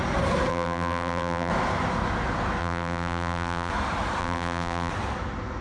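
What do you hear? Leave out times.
Highway traffic.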